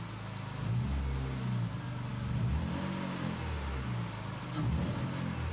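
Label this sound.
car engine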